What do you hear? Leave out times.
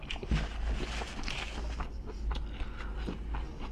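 A person eating: crisp, irregular crunching bites and chewing of raw cucumber dipped in sauce.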